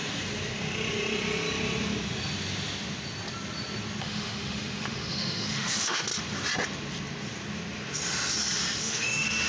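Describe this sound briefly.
Oxy-acetylene gas welding torch hissing steadily on a steel car-seat frame while filler rod is fed in.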